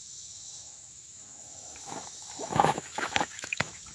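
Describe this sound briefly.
Steady insect chorus, a high-pitched drone that pulses gently.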